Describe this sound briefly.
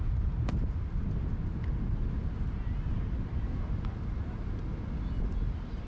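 Wind rumbling on the microphone.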